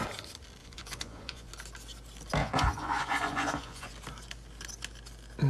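Hard plastic parts of a transforming robot figure being handled: small clicks, taps and scrapes as panels and hinges are moved, with a sharper click about two and a half seconds in.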